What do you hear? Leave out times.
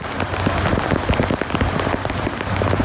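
Heavy rain pelting a flooded street and the standing water around a drain: a dense, steady patter of drops.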